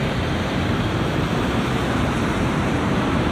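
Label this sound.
road traffic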